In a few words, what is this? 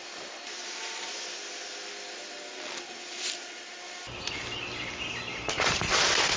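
outdoor ambience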